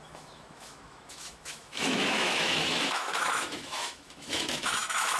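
A sheet of plywood being moved by hand, scraping and knocking against the porch, in two loud rough stretches: one about two seconds in, lasting about a second, and another from about four and a half seconds on.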